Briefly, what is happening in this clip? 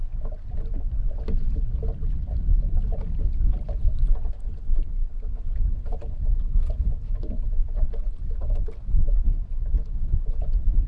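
Wind noise on the microphone of a small fishing boat, steady and gusty, with scattered light knocks and slaps of water against the hull.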